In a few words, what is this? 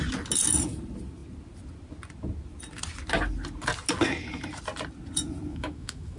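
sewing clips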